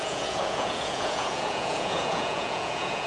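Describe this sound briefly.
Oslo Metro MX3000 trains moving through a station close by: a steady rumble of wheels on rail.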